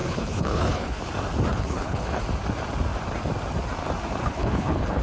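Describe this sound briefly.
Wind blowing across the microphone: a steady, low, rumbling rush that rises and falls a little without break.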